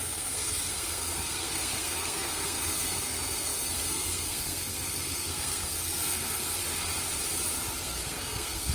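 Hexacopter drone on DJI E2000 motors and propellers hovering, a steady low hum of its rotors. A few irregular low bumps come in near the end.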